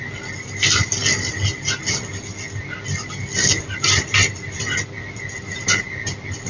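Scattered soft rustles and short clicks of clothing and a keris being handled as it is pulled out from under a hooded jacket, over a faint steady hum.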